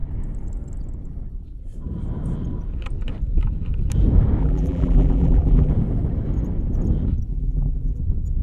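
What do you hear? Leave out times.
Wind buffeting the camera microphone during a tandem paraglider flight: a loud, low rumble that swells and dips.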